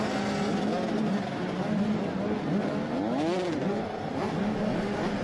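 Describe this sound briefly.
Several motocross bike engines racing at once, overlapping, each rising and falling in pitch as the throttle is opened and closed.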